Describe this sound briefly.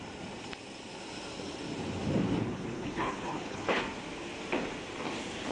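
NYC Subway R68 train running into the station past the camera.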